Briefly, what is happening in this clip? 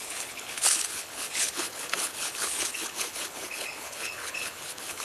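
A knife sawing and cutting through the rough rind and fibrous flesh of a whole jackfruit.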